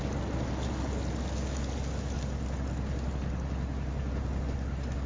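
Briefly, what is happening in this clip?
Railway snow blower's diesel engine running loud and steady under load.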